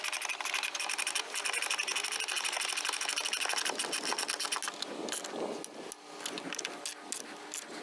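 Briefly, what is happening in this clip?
Hand ratchet wrench clicking as a hot-dip galvanized lag bolt is cranked into a timber knee brace by hand: a long run of quick, even clicks.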